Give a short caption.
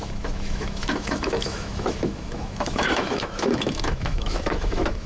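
Hand-pumped hydraulic crimper crimping a lug onto a copper battery cable: a quick run of small clicks as the handles are worked, with a few louder clunks.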